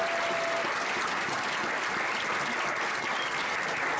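Banquet audience applauding steadily, a dense even clapping from a roomful of people.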